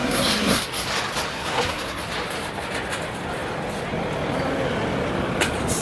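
Busy roadside street noise: vehicle engine sound and traffic with background voices, plus a couple of short clicks near the end.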